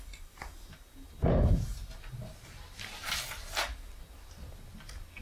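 Sparse small clicks and knocks, with one loud low thump about one and a half seconds in that rings down, and a short hiss around three and a half seconds in.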